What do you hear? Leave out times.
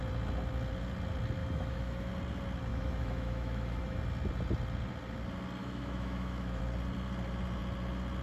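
2007 Volvo BL70B backhoe loader's diesel engine running as the backhoe arm is worked, with a steady whine that wavers over the engine note.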